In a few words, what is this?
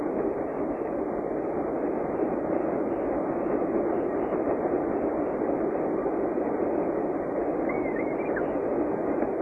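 falcon chick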